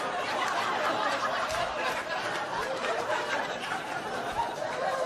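Audience laughing: many voices at once in a steady wash of laughter.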